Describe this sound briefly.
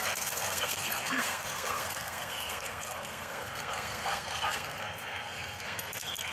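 A dog moving about on a grassy lawn outdoors: many small scattered clicks and rustles over a steady background.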